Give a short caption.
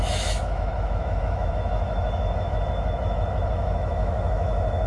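Diesel freight locomotives approaching and passing close by, their engines giving a loud, steady drone over a deep rumble.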